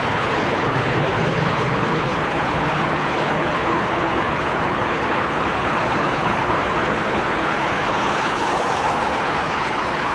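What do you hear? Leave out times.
Airbus A380's four Rolls-Royce Trent 900 jet engines at takeoff power as it climbs out: a steady jet roar with a faint whine slowly falling in pitch.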